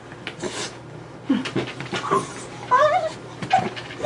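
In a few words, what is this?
dog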